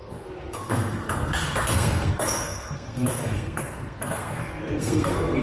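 Table tennis rally: the celluloid-type ball bouncing on the table and struck back and forth by rubber-faced bats, a quick series of sharp clicks about every half second from about half a second in.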